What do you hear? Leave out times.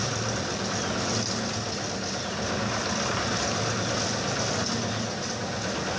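Portable drum concrete mixer's engine running steadily at a constant speed.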